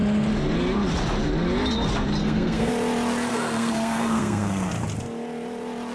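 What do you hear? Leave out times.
Engines of two modified off-road trucks, a 1991 Jeep Cherokee XJ and a 1991 Ford Explorer, racing at full throttle on a dirt track.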